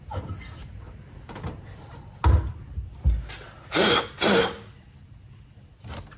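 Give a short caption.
Mira VG91 manual valve seat cutter and its pilot being lifted off a Mini cylinder head: a series of metal knocks and clunks.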